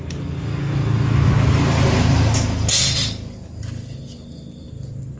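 A rushing noise swells over about three seconds and ends in a single sharp clack, the loudest sound here, about two and a half seconds in; a low steady hum runs underneath.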